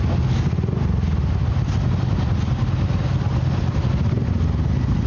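Motorcycle engine running at low speed, a steady low rumble heard from the rider's own bike.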